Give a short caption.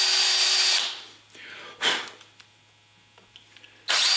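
DeWalt cordless drill with a countersink bit cutting the screw hole in a rifle butt plate. It runs in bursts: a few short blips.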